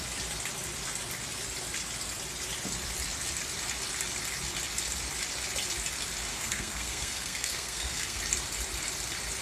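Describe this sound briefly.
Heavy rain falling steadily, a constant hiss dotted with the ticks of single drops.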